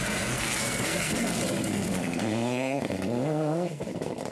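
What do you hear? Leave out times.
Rally cars on a gravel stage accelerating hard, engine pitch climbing and dropping back with each upshift, over a hiss of tyre and gravel noise.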